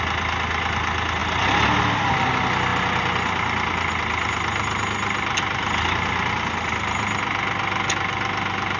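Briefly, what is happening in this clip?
Sonalika tractor's diesel engine running steadily while it drives the hydraulic tipper that lifts the loaded trolley bed to dump soil, with a few short sharp knocks along the way.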